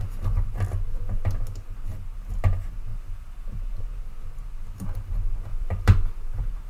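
Lego bricks and joints clicking and rattling as the arms of a brick-built figure are folded and repositioned by hand: scattered small irregular clicks, the sharpest about two and a half and six seconds in, over a low steady hum.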